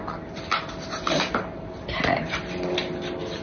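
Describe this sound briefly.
A few faint, sharp clicks and taps of tools being handled on a tabletop.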